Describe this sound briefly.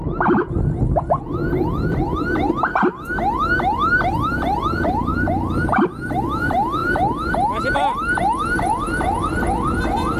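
Police motorcycle escort siren in fast yelp mode.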